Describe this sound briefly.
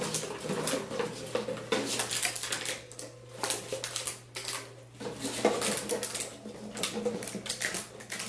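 Empty plastic water bottles clattering, clicking and crinkling in a cardboard box as Sealyham Terrier puppies knock them about and climb over them: a dense, irregular run of light plastic knocks and clicks.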